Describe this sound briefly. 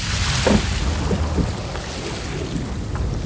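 Low, steady rumbling noise of wind and rushing water, with a few faint soft knocks.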